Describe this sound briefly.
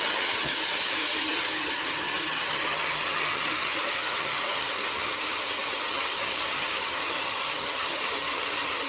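DeWalt angle grinder with an 80-grit sanding pad grinding gel coat and paint off a fibreglass sheet down to bare glass.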